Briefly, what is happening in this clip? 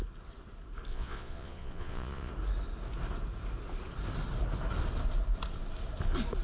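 Wind buffeting the camera's microphone over water rushing and splashing around a stand-up paddleboard riding sea waves.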